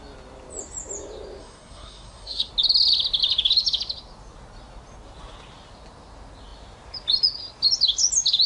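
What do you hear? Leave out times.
Small birds chirping and twittering faintly in three short, high-pitched bouts over a quiet background hush.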